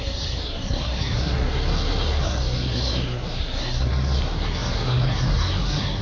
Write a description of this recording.
Borgofranco d Ivrea Waking up, half hour at 5am (church bells on 1´50´´), Village and fauna increasing sound entrophy of a summer morning, containing Birds, bells, newspaper delivery, etc.... H1 zoom + wind shield, inner court, place on the ground